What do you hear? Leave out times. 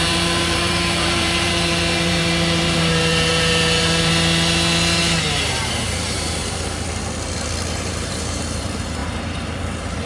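Two-stroke chainsaw running at high speed as it cuts through old wooden crossing boards, its pitch sagging briefly a couple of times under load.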